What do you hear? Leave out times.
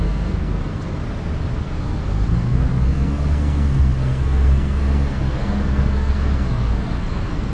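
A motor vehicle driving past on a road.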